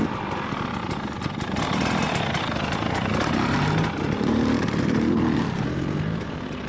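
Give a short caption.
Enduro dirt bike engine running at low speed, revving up in short rising bursts of throttle several times through a slow turn.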